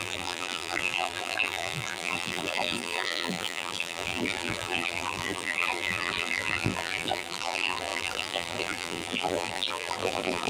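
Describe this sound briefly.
Water of a small mountain stream trickling and splashing over stones, a steady babble of many small splashes.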